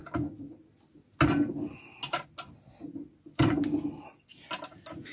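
Rover K-series twin-cam cylinder head with its camshaft turned by hand with a socket bar, the valves opening and shutting: metallic clunks with a short ring, a strong one about every two seconds with lighter clicks between.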